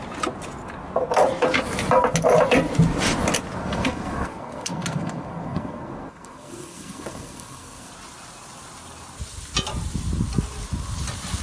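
Clicks, knocks and scrapes as a gas regulator is handled and fitted onto a gas cylinder. About six and a half seconds in, a steady hiss begins and carries on.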